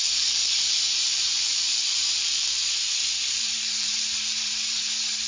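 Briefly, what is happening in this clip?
Burger patty frying in a hot ridged grill pan with garlic and miso.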